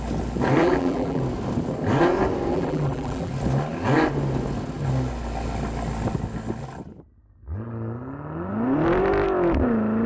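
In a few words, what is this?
car exhaust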